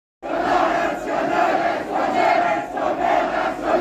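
Concert crowd shouting and cheering loudly, the din rising and falling. It cuts in abruptly about half a second in.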